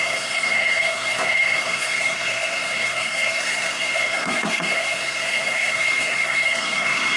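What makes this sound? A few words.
machine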